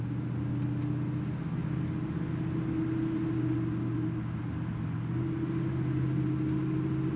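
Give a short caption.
Car engine running steadily with road noise, its pitch drifting slightly as in cruising.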